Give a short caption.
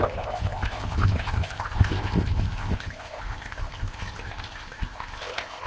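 Dunajec river water rushing: a steady hiss of flowing water, broken by repeated surges of low rumble that are louder than the hiss.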